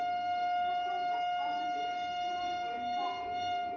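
WAP-7 electric locomotive sounding one long, steady horn blast as the express approaches. The blast cuts off near the end.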